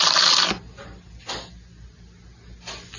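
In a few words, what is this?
bottle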